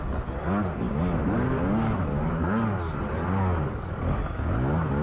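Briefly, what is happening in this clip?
Beta enduro motorcycle engine revving up and down in quick, repeated throttle blips as the bike climbs a steep, muddy slope.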